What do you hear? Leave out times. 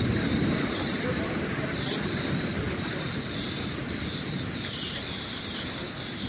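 Heavy rain and hail coming down steadily in a thunderstorm.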